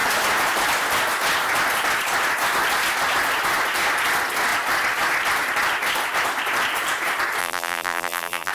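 Audience applauding, many hands clapping at once in a dense, steady patter that eases off a little near the end.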